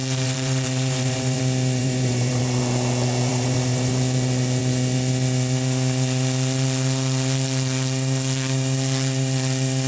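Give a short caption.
Multirotor drone's electric motors and propellers humming steadily at a nearly constant pitch, picked up by the drone's own onboard camera.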